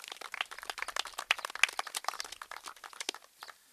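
A small crowd applauding: many quick, irregular claps that die away near the end.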